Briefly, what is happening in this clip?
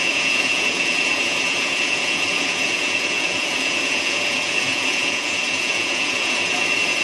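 Horizontal band sawmill running steadily, a continuous high whine over a mechanical hum.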